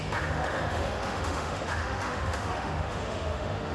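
Busy badminton hall din: many people talking over a steady low hum, with a few sharp clicks of rackets hitting shuttlecocks on the courts.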